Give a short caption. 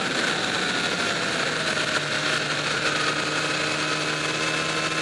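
Motorcycle cruising at road speed, its engine running steadily under a constant rush of wind and road noise.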